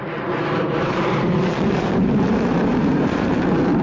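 Jet noise from a B-1B Lancer's four turbofan engines as it flies overhead: a loud, steady rushing sound.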